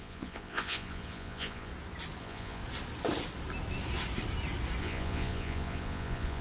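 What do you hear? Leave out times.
A few sharp knocks over a steady low rumble.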